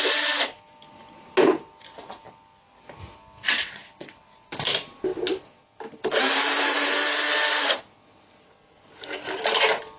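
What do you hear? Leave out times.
Scraping, cracking and knocking as rigid foam insulation is pried and broken off an electric water heater with a metal blade.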